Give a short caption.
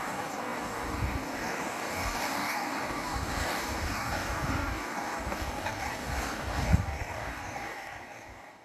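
Propane torch burning steadily as it shrinks heat-shrink tubing over spliced well-pump wires, with low gusty rumbles underneath.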